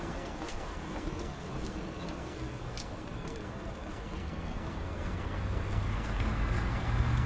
Sector, Bucharest, Romania - Nightwalk in Bucharest
Late night walk from Buzesti Str. onto Berzei Str. and the National Opera Park.